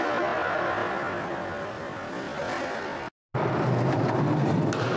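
Skateboard wheels rolling on concrete, with a few sharp clacks of the board. The sound cuts out for a moment a little past halfway, then the rolling picks up again.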